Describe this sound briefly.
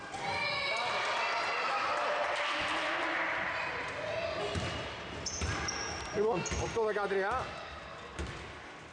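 Basketball being dribbled on a wooden indoor court, a run of irregular bounces that echo in the large hall, with voices calling out over it.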